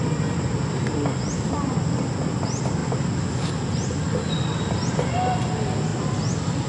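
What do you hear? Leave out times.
Outdoor insect and bird ambience.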